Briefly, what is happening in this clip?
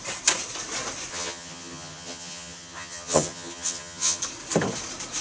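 A few scattered light knocks and rattles from a wire-mesh shelf and its plastic-coated pipe frame on a car's ceiling being handled.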